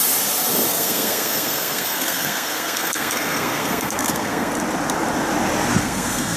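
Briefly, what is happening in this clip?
EF65 electric locomotive passing close by and pulling away.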